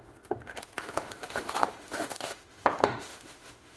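Plastic shrink-wrap being peeled off a sealed trading-card box and crumpled by hand, an irregular crinkling and crackling, with a sharp tap a little before three seconds in.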